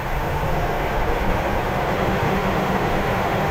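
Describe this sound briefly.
Claas Lexion 600 combine harvester working through a barley crop: a steady engine and threshing noise with a constant low hum, unchanging throughout.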